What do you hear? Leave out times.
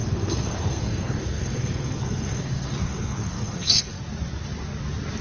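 Long-tailed macaque giving short, high squeals.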